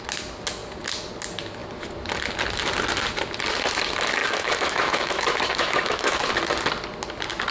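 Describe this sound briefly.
Plastic zipper-top food bag crinkling as it is closed and worked in the hands, with fish fillets in hot sauce inside.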